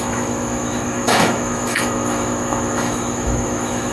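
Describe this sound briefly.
A few faint, sharp clicks and knocks of parts being handled during assembly of a plastic prop, over a steady high-pitched tone and a low hum.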